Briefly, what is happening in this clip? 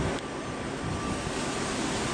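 Electric multiple-unit trains at a station platform.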